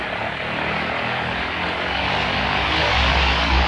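Propeller aircraft engines droning, growing steadily louder, with a deep rumble coming in about three seconds in.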